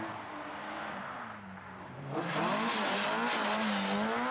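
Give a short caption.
Rally cars driven hard one after another on gravel: engines revving, their pitch rising and falling again and again with gear changes and corners, over the hiss of tyres on loose gravel.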